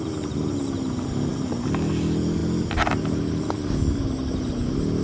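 Rural outdoor ambience: insects trilling steadily and high over a low hum that slowly wavers in pitch, with a short chirp about two and a half seconds in and a couple of faint clicks around it.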